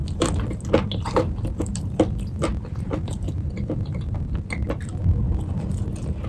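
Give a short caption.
Close-up chewing and crunching of chalk mixed into a wet paste, a dense run of irregular sharp crackles, with a metal spoon clinking and scraping in a ceramic bowl.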